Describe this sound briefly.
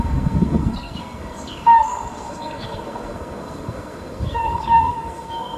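A historic train fading into the distance.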